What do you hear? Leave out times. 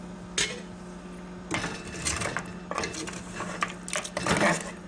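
A metal ladle scraping and clinking against the inside of a metal pressure-cooker pot as paya soup is stirred and ladled out, in irregular clinks and scrapes over a steady low hum.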